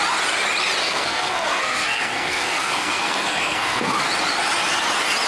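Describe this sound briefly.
Several 2WD electric off-road RC buggies racing, their motors and gears whining high and rising and falling as they accelerate and brake, over a steady hiss of tyres on dirt.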